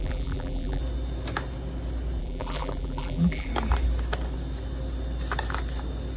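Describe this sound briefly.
Scattered light clicks and rustles of hands handling a rubber watch sport band and its paperboard packaging tray, over a steady low hum.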